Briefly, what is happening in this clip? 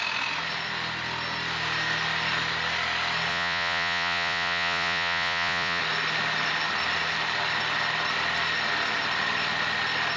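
Cordless reciprocating saw running with a steak knife in place of a saw blade, the knife rubbing back and forth against a clamped wooden stick. It starts with a short burst.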